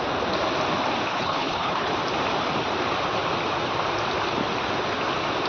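Steady rain falling on waterlogged ground and puddles: an even hiss that holds level throughout.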